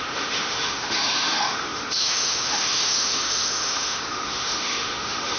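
Running water rinsing a person's face and neck, a steady rush that steps up louder about one and a half seconds in.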